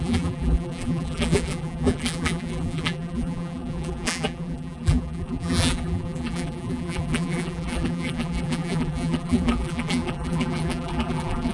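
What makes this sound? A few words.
hand tools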